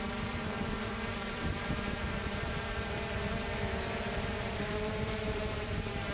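3DR Solo quadcopter's four electric motors and propellers humming steadily while it hovers, heard up close from the camera on the drone, with wind noise underneath. The pitch shifts slightly about four and a half seconds in.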